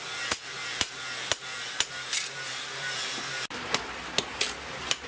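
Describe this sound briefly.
Hand hammer striking a steel cleaver blade on a small anvil while forging it.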